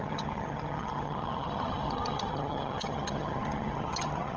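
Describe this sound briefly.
Chainsaw idling steadily after being revved, with a scatter of short light clicks on top.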